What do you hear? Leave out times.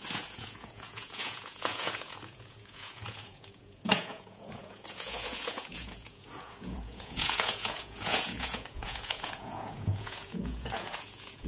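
Plastic shrink wrap being peeled and pulled off a cardboard box, crinkling and crackling in irregular bursts, with a few sharp clicks.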